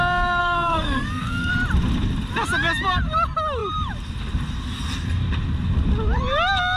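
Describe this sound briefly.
A wild mouse roller coaster car rumbling over its track, with heavy wind on the microphone. Over it the riders let out four long sliding whoops and cries.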